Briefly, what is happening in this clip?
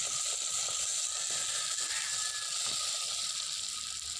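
Sliced white onions frying in hot groundnut oil: a steady sizzling hiss.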